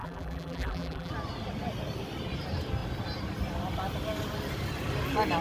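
Steady roadside traffic rumble with a few faint voices of people in the background.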